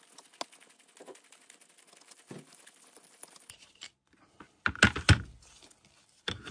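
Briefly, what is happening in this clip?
Metal tool parts of an old pipe cutter being handled.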